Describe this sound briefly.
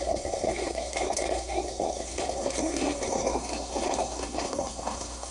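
Mello Yello soda poured from a can into a glass.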